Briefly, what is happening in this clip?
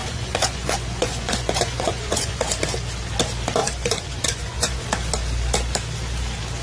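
Sotanghon glass noodles going into a pan of bitter gourd and chicken.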